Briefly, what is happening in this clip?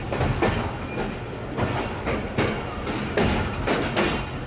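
Pakistan Railways passenger coach running along the track, heard close from its open side: a steady rumble of wheels on rail with frequent clacks and knocks over rail joints and points.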